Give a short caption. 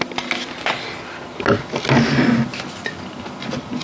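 Handling noises on a table: scattered light clicks and taps.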